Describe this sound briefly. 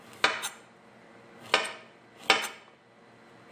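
Metal utensils clinking against dishes in a kitchen: six sharp knocks at irregular intervals, each ringing briefly, the last one fainter.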